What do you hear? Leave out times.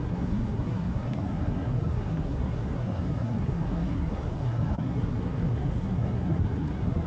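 Steady road noise of a car driving, heard from inside the cabin.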